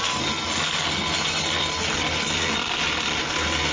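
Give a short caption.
Small DeWalt electric die grinder running at a steady high speed with a flame-shaped carbide burr, grinding metal from the short side radius of a cylinder head's port.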